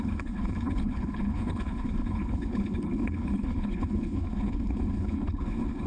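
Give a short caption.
Loud, steady rumble of a dog scooter rolling fast over a dirt and gravel road, with wind on a handlebar-mounted camera's microphone, and a faint steady whine over it.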